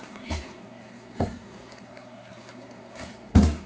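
Partly filled plastic water bottle flipped onto carpeted stair treads: a few soft, separate thuds at uneven gaps, the loudest near the end.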